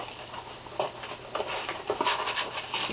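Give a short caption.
Cardboard box being opened and its contents handled by hand: irregular scrapes, taps and rustles of the lid and the plastic-bagged comics inside.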